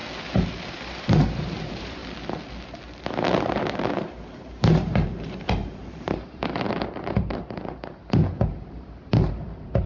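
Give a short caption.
Aerial fireworks shells bursting overhead with sharp, loud bangs, a steady hiss between them.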